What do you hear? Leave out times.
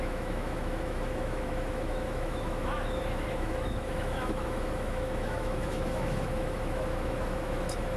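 Heavy diesel truck engine running steadily on a concrete pour site.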